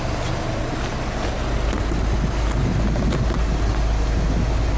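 Subaru Legacy 2.0 GT's EJ20 turbocharged flat-four running steadily, heard from behind at the twin exhaust tailpipes as a low, even rumble that grows a little louder about one and a half seconds in. A few sharp clicks sound over it through the middle and near the end.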